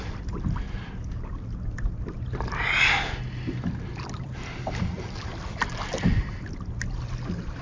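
Water sloshing against a kayak's hull on a lightly choppy sea, over a steady low wind rumble on the microphone, with three short splashy swishes, one near the start, one about three seconds in and one near the end.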